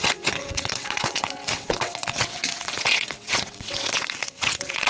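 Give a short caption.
Hardened plaster clay being cracked and crumbled by hand: many sharp cracks and crunches in quick, irregular succession, with small bits breaking apart between the louder snaps.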